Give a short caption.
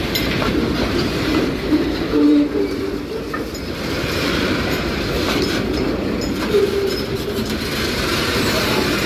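Tank wagons of a long freight train rolling past close by: a steady rumble and rattle of wheels on the track.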